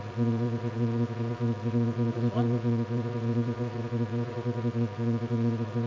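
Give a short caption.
Steady electrical mains hum, a constant buzzing stack of tones.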